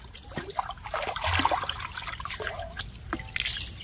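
Water poured from a steel tumbler into a steel pot and swished about by a hand inside the pot: two bursts of pouring and splashing, with a few short knocks between them.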